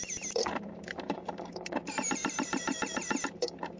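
Cordless PEX-A cold-expansion tool running, its motor whirring in rapid repeated strokes, about six a second, as the head expands the pipe end. It pauses briefly about a second in and again near the end.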